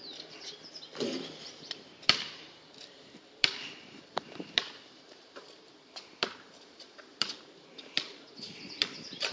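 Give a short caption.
Basketball bouncing on an asphalt driveway as it is dribbled.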